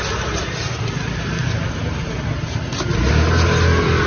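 Steady low rumble of street traffic, swelling as a vehicle passes about three seconds in.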